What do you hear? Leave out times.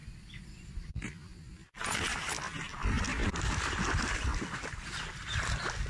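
A snakehead thrashing and splashing at the surface among floating water chestnut leaves, hooked on a frog lure.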